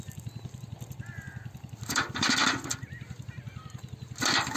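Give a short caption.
Freshly netted fish flapping and slapping against the inside of a bucket, in three noisy bursts.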